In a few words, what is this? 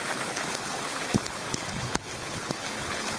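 rain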